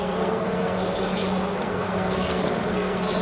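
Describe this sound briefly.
A colony of honey bees buzzing in a steady hum from an opened hive, its frames crowded with bees.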